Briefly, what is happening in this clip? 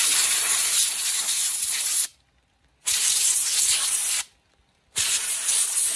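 Water spraying from a trigger spray gun on a hose onto a computer case.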